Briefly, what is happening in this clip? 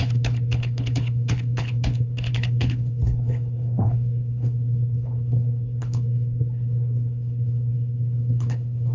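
Computer keyboard typing.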